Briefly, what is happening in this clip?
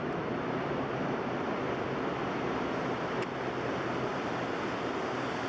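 Rubber-tyred Montreal metro trains running into the station.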